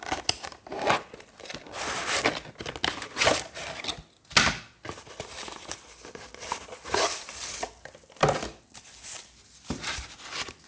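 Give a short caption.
Paper and plastic packaging rustling and crinkling as parts are pulled from a small cardboard box and unwrapped. Sharp crackles come in quick succession.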